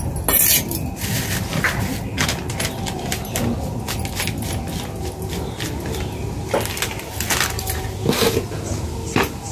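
A steel bowl set down on a concrete floor with a sharp metallic clink, then small clicks and the crinkle of a plastic spice packet being torn open and handled, with another sharp click near the end.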